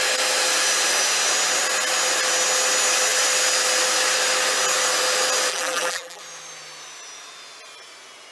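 Jet engines of the taxiing VC-25A (Air Force One, a Boeing 747): a loud, steady rush with a steady whine. About six seconds in, the sound drops abruptly to a much quieter level, and a high whine slides down in pitch.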